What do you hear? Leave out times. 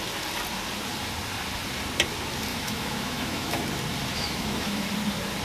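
A metal fork clicking lightly a few times against a cling-film-lined loaf tin as halved hard-boiled eggs are set into it, over a steady low hiss.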